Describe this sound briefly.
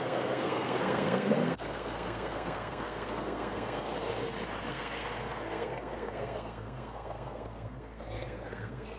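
Sherp amphibious ATVs' diesel engines running as their big low-pressure tires paddle them through icy open water, with water churning and wind on the microphone.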